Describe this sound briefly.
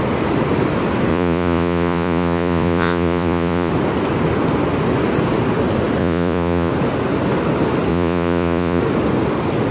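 Fast-flowing river rushing over rocks: a steady, even rush of water.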